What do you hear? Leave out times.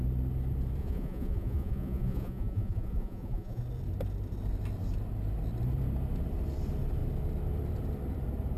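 Car engine and road noise heard from inside the cabin while driving.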